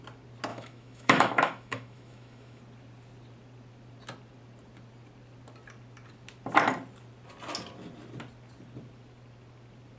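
Metal tools being handled off-camera on a workbench: a few sharp knocks and clattering rattles about half a second in, and another cluster about six and a half seconds in, over a faint steady low hum.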